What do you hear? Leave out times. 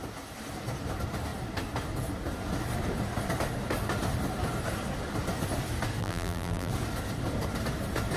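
Passenger train running along the track, heard from on board.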